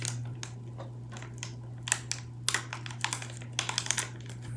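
A small G Fuel drink-powder packet being handled and torn open by hand: a run of sharp, irregular crinkles and clicks, busiest in the middle. A steady low hum lies underneath.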